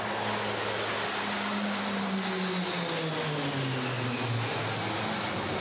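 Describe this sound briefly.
A formation of six Pilatus PC-9/A turboprop trainers flying overhead, their propellers droning loudly.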